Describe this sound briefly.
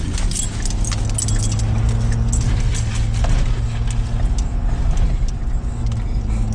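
Steady low engine drone and road noise inside a moving Ford Super Duty pickup's cab.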